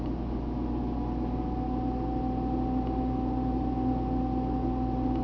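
Steady machine hum with a few constant pitches over an even hiss, like a running fan or appliance in a small room.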